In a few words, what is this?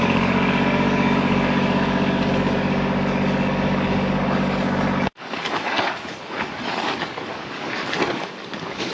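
tractor engine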